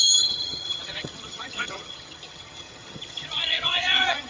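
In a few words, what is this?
whistle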